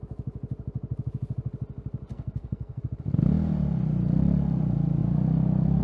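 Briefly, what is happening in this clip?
Honda CB150R's single-cylinder four-stroke engine idling with a steady, fast, even beat.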